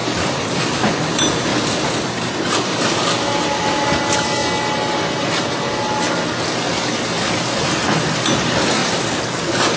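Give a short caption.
All-Fill Model 1545 piston filling machine running as it fills a row of plastic bottles.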